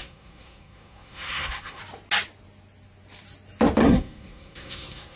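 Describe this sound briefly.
Hands handling small items on a workbench.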